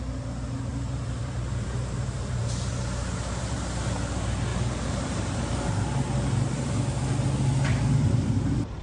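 City street traffic: a steady engine hum from passing vehicles over road noise, growing louder, then cutting off suddenly about eight and a half seconds in to a quieter traffic background.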